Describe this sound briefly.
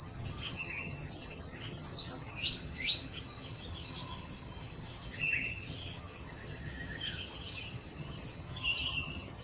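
A steady, high-pitched drone of insects in several layered bands.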